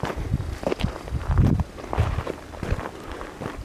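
Footsteps walking over dry gravel and brush: an uneven series of steps, the loudest about one and a half seconds in.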